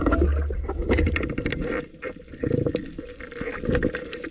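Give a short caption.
Muffled underwater water noise heard through a submerged camera.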